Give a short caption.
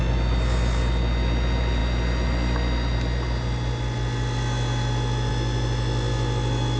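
Bench grinder running with a wire wheel: a steady motor hum, with scratching from old exhaust bolts held against the spinning wire brush at times to clean them.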